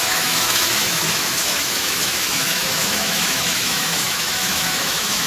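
Small garden sheet waterfall: a thin curtain of water falling from a wall spillway onto rocks, a steady, even splashing rush.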